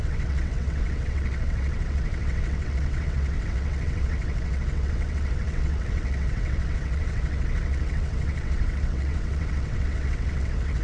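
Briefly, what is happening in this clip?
An engine idling steadily: a constant low drone that does not change speed.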